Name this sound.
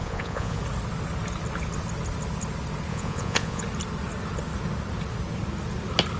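water splashing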